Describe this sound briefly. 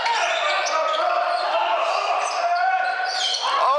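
A basketball bouncing on a hardwood court in a large, echoing sports hall, with players' and spectators' voices and calls throughout.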